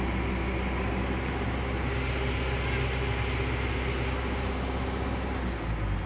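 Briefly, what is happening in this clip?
Excavator's diesel engine running steadily, heard from inside the cab.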